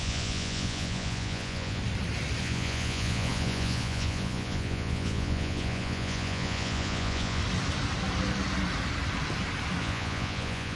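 Wet city street ambience: a steady hiss of car tyres on wet pavement over a low traffic rumble.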